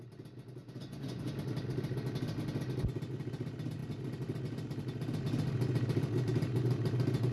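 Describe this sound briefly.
Yamaha Banshee 350's twin-cylinder two-stroke engine running with its flywheel cover off.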